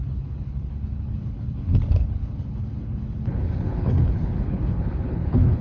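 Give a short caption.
Road and engine rumble of a car driving along a highway, heard from inside the cabin, with a few short bumps.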